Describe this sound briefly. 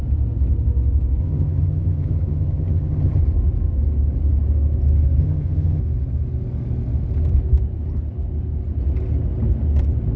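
Inside the cabin of a CRJ900 at take-off thrust.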